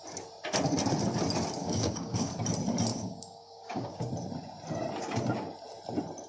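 Hitachi tracked excavator's diesel engine running under working load as it digs river gravel, rising and falling in level over a few seconds at a time, with occasional knocks of the bucket against stones.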